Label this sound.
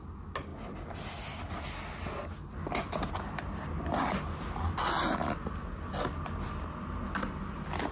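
plastic wrapper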